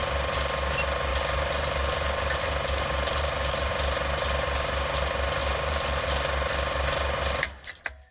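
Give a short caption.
Old film projector clatter.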